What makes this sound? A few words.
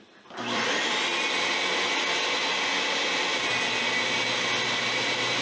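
shop vacuum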